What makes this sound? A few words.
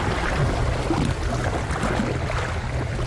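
waves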